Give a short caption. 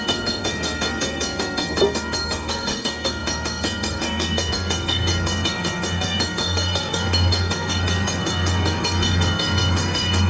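Freight train with diesel locomotives approaching: engines running and wheels rumbling on the rails.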